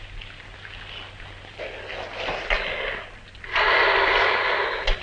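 A couple breathing close together in bed. A soft click comes about two and a half seconds in, then a long breathy sigh lasts nearly two seconds.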